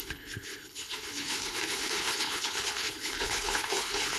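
Semogue boar-bristle shaving brush working soap lather on the face: a faint, steady crackling swish of bristles and foam, starting about a second in, as the lather is built up.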